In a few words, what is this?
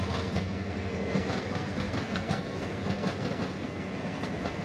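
train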